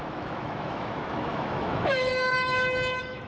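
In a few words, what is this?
horn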